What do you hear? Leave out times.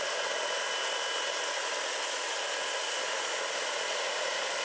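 Turbine engine and rotors of a large radio-controlled scale Eurocopter EC-120 B helicopter, running with a steady high whine over a broad rushing noise.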